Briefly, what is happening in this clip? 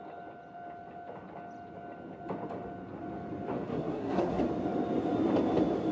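Japanese level crossing warning bell ringing in the older standard tone at a fast tempo, while a Kōnan Railway 7000 series train passes over the crossing.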